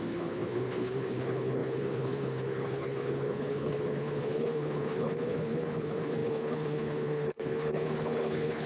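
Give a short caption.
Go-kart engine running at a steady cruising speed.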